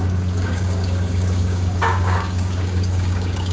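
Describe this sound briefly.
A metal spoon stirring and scraping chunks of raw goat meat in a large aluminium pot, with frequent clinks, over a steady low hum.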